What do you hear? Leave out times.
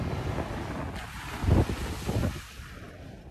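An off-road 4x4 running hard as its tyres churn through wet sand and mud, with heavy wind buffeting the microphone.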